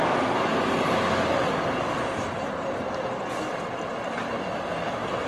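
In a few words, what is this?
fire truck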